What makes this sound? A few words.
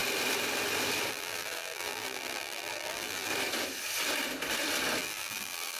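reciprocating saw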